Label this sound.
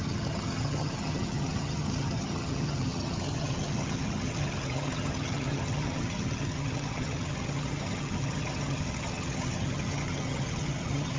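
outboard motor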